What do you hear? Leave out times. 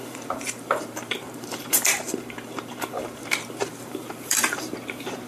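Close-miked chewing of a mouthful of vinegar-cured mackerel sashimi (shime saba) with sprouts, wet and smacking, with many small sharp mouth clicks.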